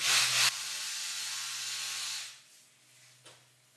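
A hissing spray that comes on with a louder burst, holds steady for about two seconds and then stops. A low hum stops under a second in.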